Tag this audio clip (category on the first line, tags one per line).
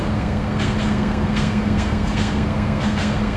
Soundscapes > Urban
grinding
machine
sbahn
industrial
sparks
railway
soundscape
clang
night
metal
Berlin
train
slow
maintenance
ambient
rail